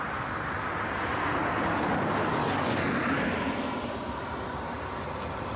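A car passing by on the road, its noise swelling to a peak about three seconds in and then fading away, over a steady background hum of traffic.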